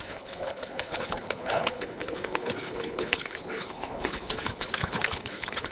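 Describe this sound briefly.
Mountain bike rolling over loose gravel: rapid clicking and rattling from the bike and tyres crunching on stones.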